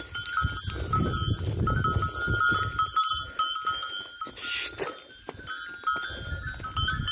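Bells on a grazing flock of sheep clinking and ringing irregularly as the animals move and feed, with low rustling underneath.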